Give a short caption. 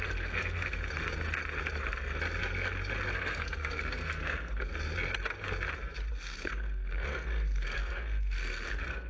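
Manco Helix 150 go-kart's engine running as the kart drives over a leaf-covered forest floor, with wind rumble on the on-board microphone.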